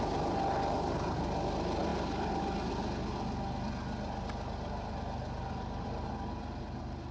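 Diesel freight locomotive on a coal train running with a steady low engine drone and the rumble of wheels on the rails, growing slightly quieter toward the end.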